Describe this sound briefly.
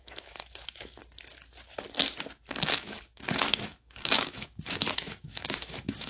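White slime with coloured sprinkles being stretched and folded by hand, giving a dense run of sticky crackles and clicking pops with louder flurries now and then.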